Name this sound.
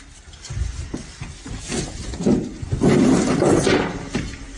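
handling noise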